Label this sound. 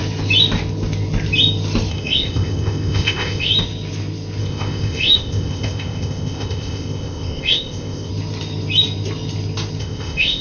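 bird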